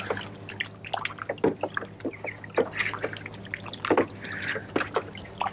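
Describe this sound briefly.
Muscovy ducks dabbling and dipping their bills and heads into a shallow plastic kiddie pool while hunting feeder fish: irregular splashes, drips and slaps of water.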